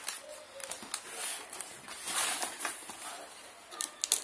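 Small scissors snipping and sliding through plastic packing tape on a cardboard box, then the cardboard flaps being pulled and rubbed open, with a few sharp clicks about four seconds in.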